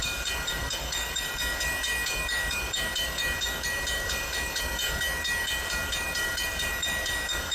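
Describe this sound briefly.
CSX diesel freight locomotive approaching slowly, its engine a steady low rumble.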